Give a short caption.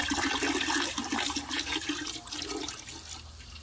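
Muriatic acid glugging and splashing as it is poured from a plastic gallon jug into a bucket of water.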